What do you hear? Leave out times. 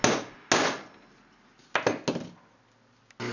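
Spring-loaded automatic center punch snapping onto a small metal drag pawl: five sharp metallic strikes that ring briefly.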